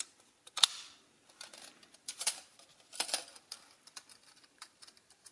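Clicks and light metallic knocks of a tin-plate toy being handled: its fold-out wire stand is moved against the tin back, then the tin is turned over in the hands. There are several separate sharp clicks, the loudest about a second in.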